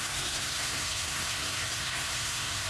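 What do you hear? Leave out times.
Vegetable broth sizzling in a hot frying pan of toasted cracked green spelt and onion just after being poured in to deglaze it, stirred with a spatula. A steady hiss that swells and eases a few times.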